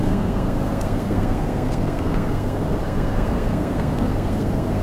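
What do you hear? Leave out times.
A steady low hum and rumble of room background noise, with a few faint clicks.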